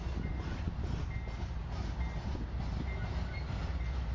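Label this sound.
freight train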